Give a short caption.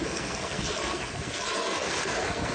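Ocean surf breaking on a beach.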